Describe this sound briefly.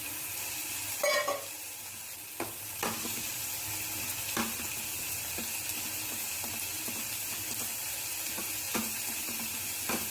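A hand squelching and stirring a flour-and-water paste in a stainless steel bowl over a steady hiss, with several sharp metallic clinks against the bowl, two of them louder.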